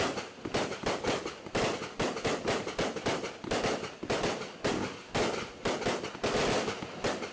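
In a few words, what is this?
fireworks cake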